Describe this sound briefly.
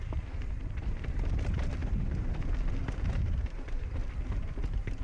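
Heavy wind buffeting on the camera microphone while a mountain bike is ridden fast down a trail. Scattered knocks and rattles come from the bike over rough ground.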